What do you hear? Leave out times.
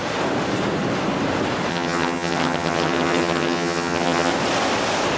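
Freight train of enclosed autorack cars passing close by, the steady noise of steel wheels rolling over the rails with no pause.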